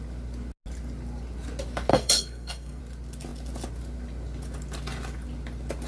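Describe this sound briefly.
Plates and tableware clinking now and then during a meal, over a steady low hum.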